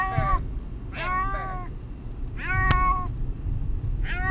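A distressed domestic cat meowing repeatedly: about four drawn-out meows, roughly a second apart, each rising and falling in pitch. A brief sharp click sounds about three seconds in.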